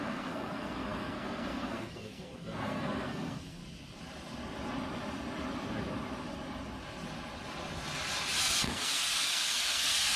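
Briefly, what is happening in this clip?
Oxy-fuel cutting torch cutting steel auger flighting.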